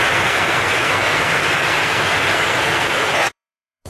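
Heavy rain pouring onto a paved street, a dense steady hiss that cuts off abruptly about three and a half seconds in, followed by a brief silence.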